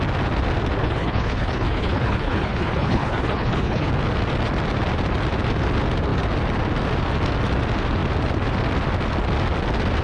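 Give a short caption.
Beechcraft Bonanza B35's air-cooled flat-six engine and propeller running steadily, close up from the engine cowling, with wind buffeting the microphone.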